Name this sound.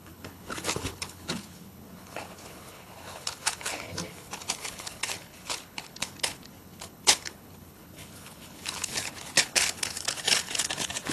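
tissue paper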